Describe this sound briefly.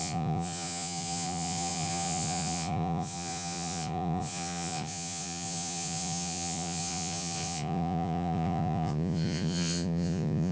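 Compressed-air paint spray gun hissing as paint is sprayed in passes, broken by many brief pauses as the trigger is released, over a steady low hum.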